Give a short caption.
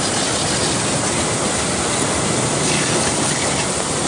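Pressure washer's high-pressure water jet spraying onto a truck's tyres, wheels and body panels: a steady hiss of spray with a few brief, louder spatters as the jet strikes the surfaces.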